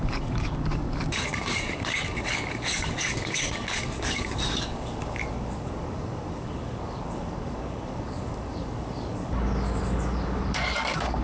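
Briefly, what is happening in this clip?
Metal clinks and scrapes as a brass hose fitting is handled and threaded onto a Bernzomatic MAPP gas torch.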